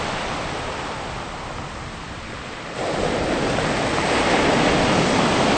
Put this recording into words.
At the beach, Sound of the waves, Near the waves, Zoom H2n MS+XY